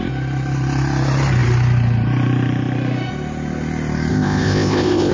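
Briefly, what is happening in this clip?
Yamaha TW200 dirt bike's single-cylinder four-stroke engine running under way, its pitch rising and falling with the throttle.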